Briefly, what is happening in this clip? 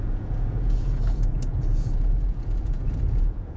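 Road and engine noise inside a moving Cadillac CTS Sport Wagon's cabin: a steady low rumble.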